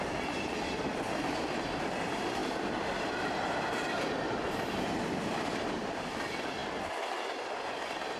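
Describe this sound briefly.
New York & Atlantic diesel freight train, an MP15AC and a GP38-2, passing close.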